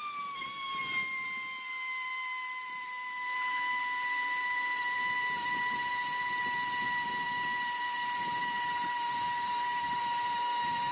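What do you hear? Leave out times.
Blue-Point right-angle air drill running without a break as it bores a bolt hole through a welded steel tool rack. It makes a steady whine over a hiss of air.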